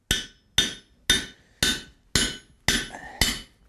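Hand hammer striking a steel punch held in a red-hot iron bar on the anvil, punching a hole over the pritchel hole: eight steady blows, about two a second, each with a short metallic ring.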